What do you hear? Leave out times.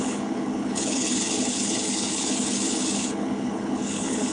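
100-grit sandpaper held by hand against a small maple turning spinning on a wood lathe: a hiss of paper on wood over the lathe motor's steady hum. The hiss comes and goes as the paper is pressed on and eased off.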